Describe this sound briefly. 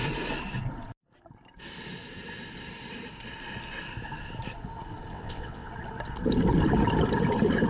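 Scuba regulator breathing underwater: hissing inhalations alternate with louder low rushes of exhaled bubbles, several breaths in all. The sound drops out abruptly a few times.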